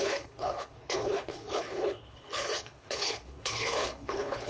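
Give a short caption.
Spoon stirring thick rice porridge in a metal pot.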